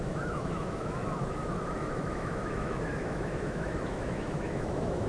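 Wood duck calling: a run of thin, wavering squeals in the first half, over steady background noise.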